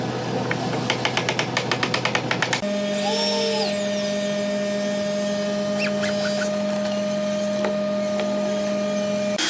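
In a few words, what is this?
hand planer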